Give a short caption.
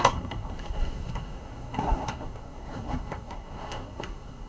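Screwdriver turning the mounting screws of a Silverstone Hydrogon D120 ARGB CPU cooler as they are tightened a few turns at a time: scattered sharp clicks and ticks.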